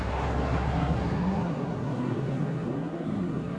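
Hummer H2 SUV driving by, its V8 engine giving a steady low hum that starts suddenly and eases off a little toward the end.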